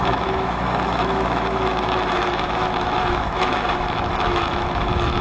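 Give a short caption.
Allis-Chalmers WD45 diesel tractor engine running steadily under the seat.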